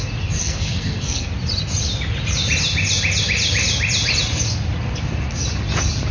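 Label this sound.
bird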